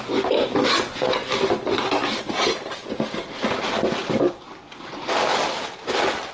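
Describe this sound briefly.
A cardboard shipping box being cut open and unpacked by hand: irregular rustles, scrapes and knocks of cardboard flaps and packaging, in clusters with short pauses between.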